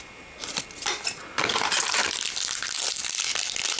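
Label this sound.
card wrapper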